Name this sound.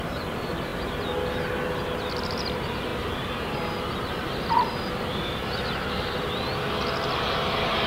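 turboprop aircraft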